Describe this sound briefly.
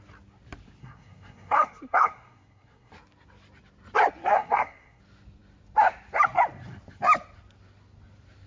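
Short, sharp dog barks in quick runs of two to five, from a Samoyed and a Keeshond in rough play.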